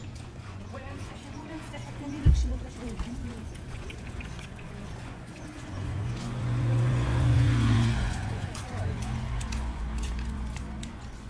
R.Sidi Abdelaziz, Marrakesch, Marokko - street ambience
sitting at a corner in Rue Sidi Abdelaziz, listening to the street activity
(Sony D50, DPA4060)